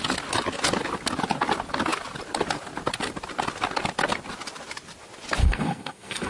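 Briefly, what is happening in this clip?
Irregular clicks, taps and scrapes of a PCIe add-on card and its cables being handled and worked into a slot inside a desktop PC's metal case.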